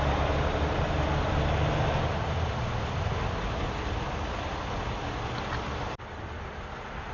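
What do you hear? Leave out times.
Passing road traffic.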